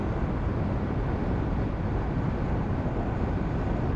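Steady wind rush and road noise on the helmet microphone over a Yamaha R15 V3's single-cylinder engine, cruising steadily in fifth gear at about 75 km/h.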